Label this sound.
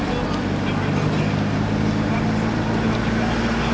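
car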